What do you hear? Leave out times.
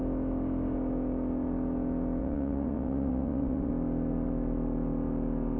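Ducati Multistrada 1200S's L-twin engine running under way. The engine note holds fairly steady.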